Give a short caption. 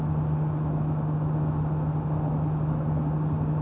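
Cabin noise of a car driving at highway speed: a steady engine and road drone with a constant low hum, unchanging throughout.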